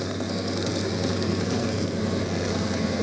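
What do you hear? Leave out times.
Su-26 (Juka Experimental) aerobatic plane's radial engine running steadily at low power, propeller turning, as the plane taxis.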